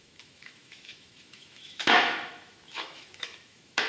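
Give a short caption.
Thin clear plastic sheet crackling and popping as it is flexed and pressed by hand around a cylindrical mold, in about half a dozen sharp bursts.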